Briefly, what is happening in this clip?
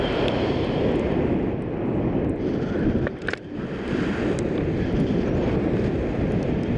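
Wind from a paraglider's forward flight buffeting the microphone of a pole-mounted action camera: a loud, steady rumbling rush that briefly drops a couple of times.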